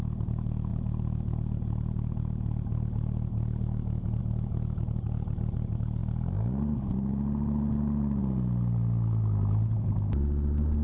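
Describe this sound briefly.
2006 Dodge Viper SRT-10's 8.3-litre V10 idling after a cold start.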